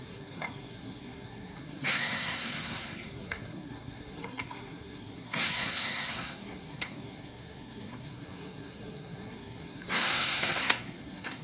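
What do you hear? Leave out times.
Ryobi cordless drill/driver backing out the screws that hold a hot tub pump's plastic wet-end housing to the motor.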